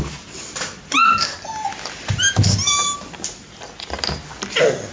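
Kitten meowing: a few short, high-pitched meows, the first and loudest about a second in and more around three seconds in, with a few soft knocks between.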